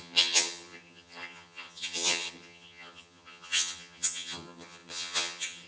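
Close-miked wet chewing and lip-smacking on a piece of stewed pig's tail: irregular sticky squelches and sharp smacks, a few louder ones scattered through.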